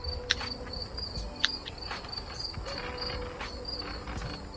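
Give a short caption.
Spring-loaded bonsai pruning shears snipping juniper shoots.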